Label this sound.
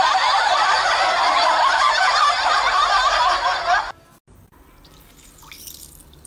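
laughter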